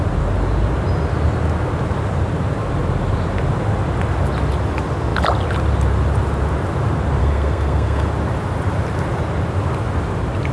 Botanical Garden Jerusalem
Water, Highway in distance, Dog barking in distance.
Jerusalem, 1 April, ~11:00